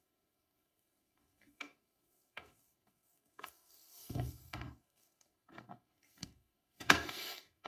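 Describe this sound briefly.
Scattered knocks, clicks and rubbing as a Partner 410 chainsaw's plastic housing and hand tools are handled on a workbench during disassembly.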